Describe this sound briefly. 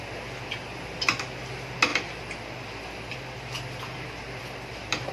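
Close-miked eating.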